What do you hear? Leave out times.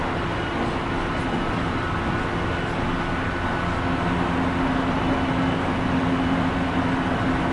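Tsukuba Express TX1000 series electric train running at speed, heard from inside the car: wheel-on-rail rumble with steady, even-pitched tones from the Toshiba two-level IGBT inverter and traction motors.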